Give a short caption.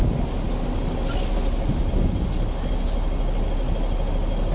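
Hong Kong double-deck electric tram close by: a steady low rumble.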